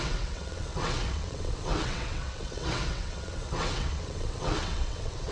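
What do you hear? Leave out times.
Narrow-gauge steam tank locomotive under way.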